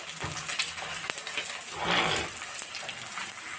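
An egg frying on a flat griddle (tawa), sizzling with scattered small crackles and pops. A brief louder burst of noise comes about two seconds in.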